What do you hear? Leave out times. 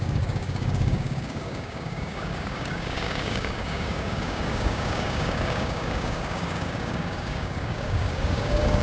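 JCB 3DX backhoe loader's diesel engine running steadily as the machine drives along.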